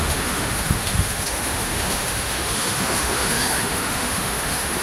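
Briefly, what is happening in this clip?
Heavy rain and strong wind of a cyclonic storm make a steady rushing noise.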